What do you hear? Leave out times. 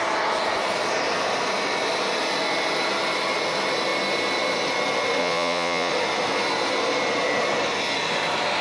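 Bissell upright carpet cleaner running steadily, a rush of suction with a faint high whine from its motor, as it is pushed across carpet.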